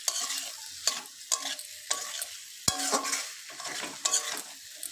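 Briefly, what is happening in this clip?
Potatoes and ground spices frying in oil in a metal kadai, sizzling throughout, with a spatula scraping and knocking against the pan in quick strokes as the masala is stirred and fried down.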